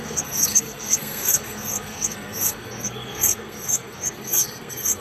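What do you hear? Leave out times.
Canary nestlings begging as the parent feeds them.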